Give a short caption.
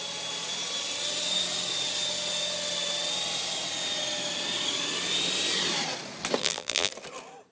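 Electric RC helicopter flying.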